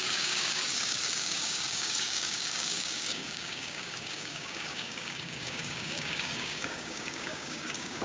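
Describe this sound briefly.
Marinated chicken legs shallow-frying in hot oil in a nonstick pan.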